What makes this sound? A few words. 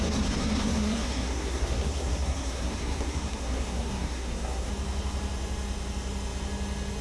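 vehicle engine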